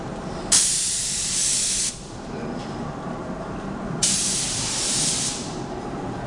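Paint spray gun spraying tinted non-sanding grey sealer in trigger-pulled passes: two bursts of spray about a second and a half long, each starting and stopping sharply, and a third starting near the end.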